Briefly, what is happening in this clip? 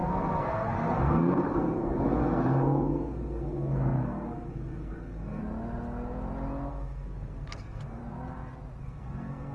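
Car engine heard from inside a waiting car's cabin.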